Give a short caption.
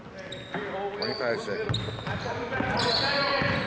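Indoor basketball game: a ball bouncing on a hardwood gym floor, with scattered sharp thuds and brief high squeaks, under players' and spectators' voices.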